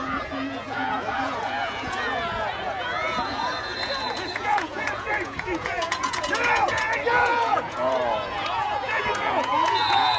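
Many overlapping voices of sideline spectators and coaches at a youth football game, shouting and chattering with no single clear speaker.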